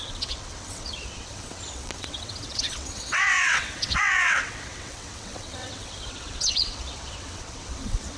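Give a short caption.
Outdoor birdsong.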